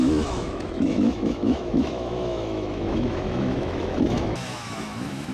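Dirt bike engines revving hard, their pitch repeatedly rising and falling.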